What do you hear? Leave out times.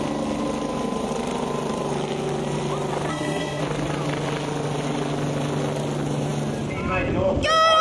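A rescue helicopter hovering low, its turbine engines and rotor running steadily: a constant dense noise with steady low tones and a fast rotor beat underneath.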